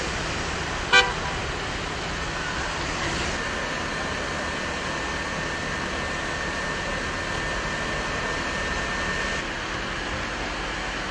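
Steady outdoor street noise with one short car horn toot about a second in.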